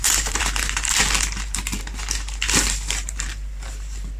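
Crinkling and rustling of a small card packet and its plastic bag being handled and opened as luminous silicone tubing is pulled out. The crackles are irregular, busiest in the first three seconds or so, and die down after that.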